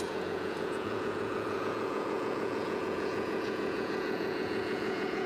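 Simulated diesel truck engine sound from a radio-controlled Scania semi-truck's sound module, running steadily at a low, idle-like pace.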